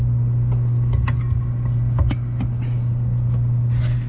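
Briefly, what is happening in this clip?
A steady low electrical hum, with scattered clicks, taps and scrapes of handling on top.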